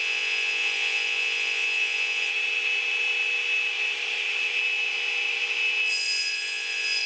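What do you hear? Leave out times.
Radial arm saw running at speed with a steady whine.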